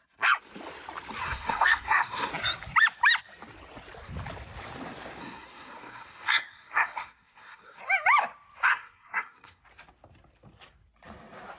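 Nova Scotia Duck Tolling Retriever screaming: clusters of short, high-pitched yelps that rise and fall in pitch, the breed's excited 'toller scream'.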